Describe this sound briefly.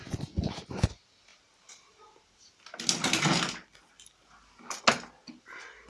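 Plastic knocks, clatters and a scrape from a Riwall Pro RS 250 electric pressure washer being handled, tipped over and laid on its side on a concrete floor.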